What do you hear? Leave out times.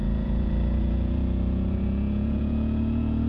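Suzuki V-Strom DL650's V-twin engine pulling in low gears through a run of bends.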